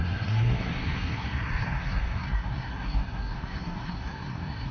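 Cabin sound of a Tesla electric car rolling slowly, with a steady low road and tyre rumble. A faint high ticking, about three a second, runs through the latter part.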